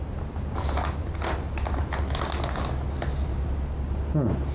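Plastic seasoning packet crinkling as it is handled, in short irregular rustles, with a brief falling murmur of a man's voice about four and a half seconds in.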